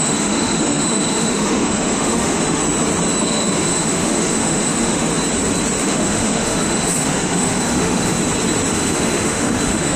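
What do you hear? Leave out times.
Multi-head servo oil filling machine running, a steady mechanical hum and hiss with a thin high whine over it.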